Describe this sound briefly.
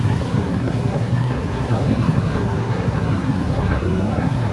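River ferry's engine running steadily, with the churn of its wake water and wind on the microphone.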